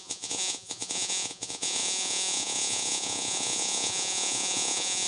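MIG/MAG welding arc on thin 18-gauge (1.2 mm) square tube, with the wire feed (amperage) turned down to the lowest the machine gives. The arc strikes and crackles unevenly with sharp pops for about two seconds, then settles into a steadier crackling hiss that stops just before the end.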